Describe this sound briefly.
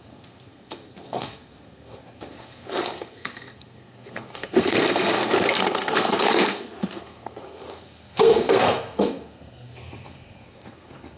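Sheet-metal ballast housings and loose metal parts rattling and clattering as they are handled on a workbench.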